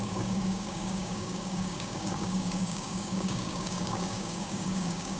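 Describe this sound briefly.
Popcorn burning around a red-hot metal ball: a steady hiss of flame and scorching with scattered small crackles, over a steady low hum.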